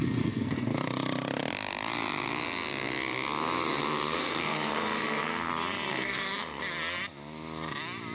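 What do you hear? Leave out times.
Several pit bike engines racing, revving up and down as the riders accelerate and back off through the turns.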